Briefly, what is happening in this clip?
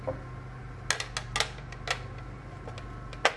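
Small metal cooler-mounting parts handled and set on a motherboard: scattered light clicks and taps, a few close together.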